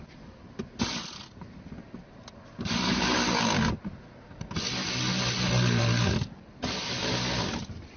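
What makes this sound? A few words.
fastening tool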